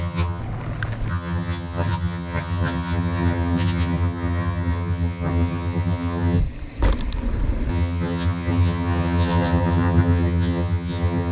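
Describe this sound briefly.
Wind buffeting the microphone on a fast mountain-bike ride, with a low rumble and scattered clicks and rattles.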